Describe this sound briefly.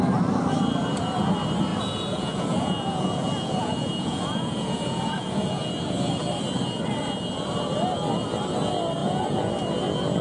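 A crowd of motorcycle riders shouting and cheering over the steady rumble of many motorcycle engines.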